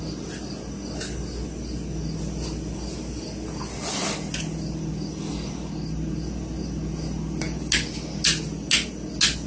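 Steady low hum, then four sharp clicks of hard plastic near the end as the freshly drilled black plastic switch mounting plate is handled and the switch is fitted to its hole.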